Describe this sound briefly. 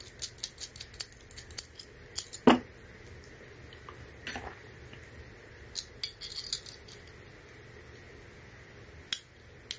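Small metallic clicks and clinks from steel 858D hot-air rework nozzles and their clamp screws and nuts being handled and fitted together by hand. They come in clusters of quick ticks.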